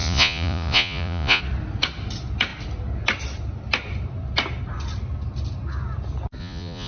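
Hammering: sharp knocks at a steady pace of about two a second, which stop about four seconds in, over a steady low rumble.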